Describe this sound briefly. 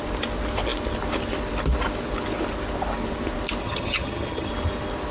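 Close-up chewing of a person eating boiled pork, rice and water spinach by hand, with many short wet smacks and clicks scattered throughout.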